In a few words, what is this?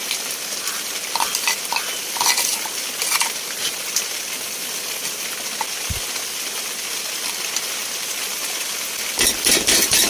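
mortar and pestle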